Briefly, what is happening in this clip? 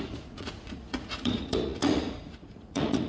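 Irregular sharp metallic clinks and knocks of circlip pliers and a snap ring being worked onto a steel shaft above a ball bearing, with a steady low hum underneath.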